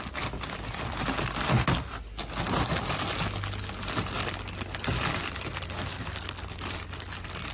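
Thick polythene bag crinkling and crackling as it is pulled and torn open by hand, with the loudest rustle just under one and a half seconds in.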